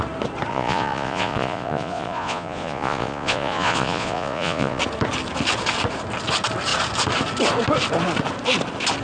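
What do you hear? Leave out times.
Outdoor pickup basketball game: players' voices calling out across the court, with the ball repeatedly bouncing on the pavement and footsteps of running players.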